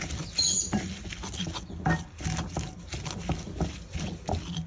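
A pestle pounding and grinding fried chillies, shallots and anchovies in a ridged mortar (ulek) for sambal: irregular knocks and gritty scrapes several times a second, growing fainter near the end.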